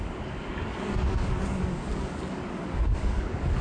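Wind buffeting the microphone in low rumbling gusts, strongest about a second in and again near the end, over a faint steady hum.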